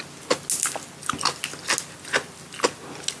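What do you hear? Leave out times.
Close-miked eating of papaya salad: a steady run of crisp crunches and chewing.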